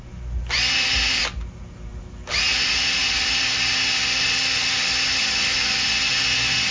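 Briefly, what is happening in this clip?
Cordless drill spinning a Q-tip to polish the brass inside a carburetor, a steady motor whine.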